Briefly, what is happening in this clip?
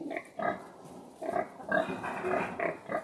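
Young pigs grunting in short, irregular grunts.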